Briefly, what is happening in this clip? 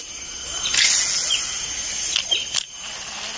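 Lakeside forest ambience: a steady high insect drone with a few faint bird chirps.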